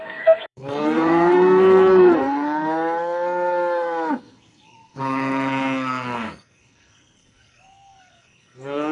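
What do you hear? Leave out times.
Cattle mooing.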